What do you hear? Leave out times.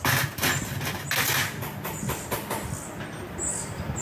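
Knocks and scrapes of a heavy, rusty cast electric motor being handled and shifted on a wooden workbench.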